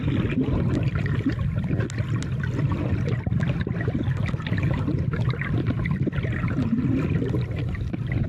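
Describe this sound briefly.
Underwater ambience picked up by a camera on a coral reef.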